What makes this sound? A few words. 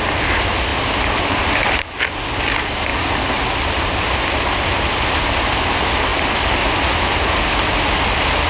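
rain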